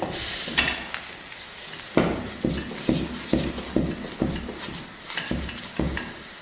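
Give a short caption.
Wooden cooking stick (mwiko) stirring and beating stiff ugali in a stainless steel saucepan: a run of irregular knocks and scrapes against the pot.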